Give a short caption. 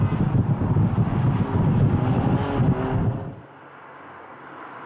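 A car engine running hard at high revs.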